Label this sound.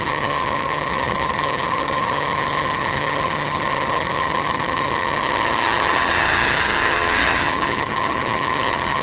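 vehicle engine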